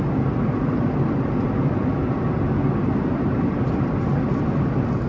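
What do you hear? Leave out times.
Steady cabin noise of a Boeing 737-900ER in flight, heard inside the cabin at a window seat beside the CFM56-7B turbofan engine: a deep, even roar of engine and airflow.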